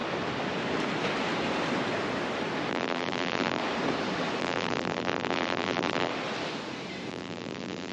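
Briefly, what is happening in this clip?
Small, gentle ocean waves breaking on the beach and washing up the sand.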